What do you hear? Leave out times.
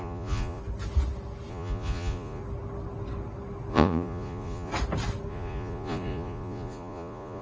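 Clear plastic food pack handled and set down on a kitchen counter: a few sharp plastic clicks and knocks.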